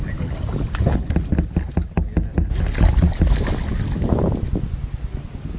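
A hooked trout splashing and thrashing at the water's surface beside the boat as it is brought to the net, in a run of sharp splashes, with wind buffeting the microphone.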